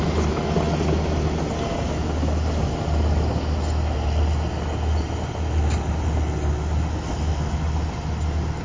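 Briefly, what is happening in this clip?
Diesel engines of heavy earthmoving machines running steadily: a Komatsu D31P crawler dozer working close by and a Bomag BW211D-40 road roller.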